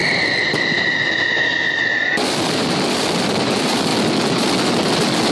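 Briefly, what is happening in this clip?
Mascletà firecrackers (masclets) by Pirotecnia Caballer going off in a dense, unbroken barrage, the bangs merging into one continuous loud crackle, as in the ground-level 'terremoto' finale.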